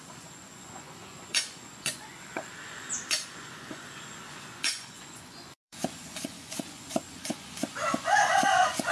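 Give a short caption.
Cleaver chopping garlic cloves on a round wooden chopping board: a few scattered knocks.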